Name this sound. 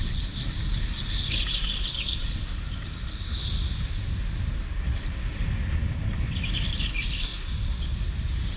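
kart tyres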